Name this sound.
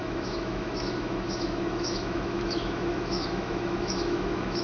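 chirp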